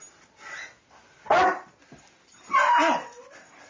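Dog barking during tug-of-war play: a soft bark, then a short loud bark about one and a half seconds in and a longer loud one just before three seconds.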